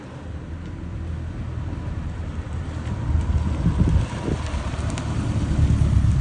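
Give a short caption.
A Volkswagen Split Screen Kombi with a Subaru EJ25 flat-four engine conversion driving off.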